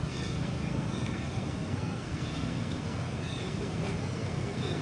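Steady low rumble of wind on the microphone, with a few faint, short high chirps over it.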